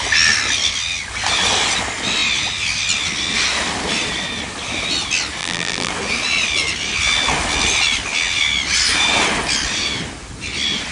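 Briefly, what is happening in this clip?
A flock of gulls squabbling, with many short squawking calls overlapping all the way through, over small waves washing onto the shore.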